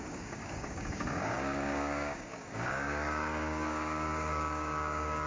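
A motor vehicle's engine pulling away. Its pitch rises from about a second in, drops briefly, rises again and then holds steady.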